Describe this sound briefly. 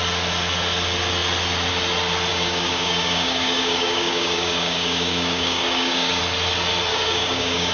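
Dual-action polisher with a yellow Rupes pad running steadily on the car's hood: the refining stage of a paint correction, with Sonax Perfect Finish polish.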